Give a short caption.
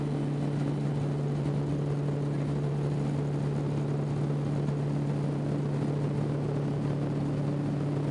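Quest Kodiak's single turboprop engine and propeller running at takeoff power, a loud steady propeller hum over rushing air, heard from inside the cabin as the plane rolls and lifts off.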